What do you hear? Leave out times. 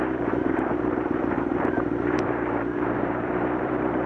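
Motorcycle engine running while riding on a gravel road.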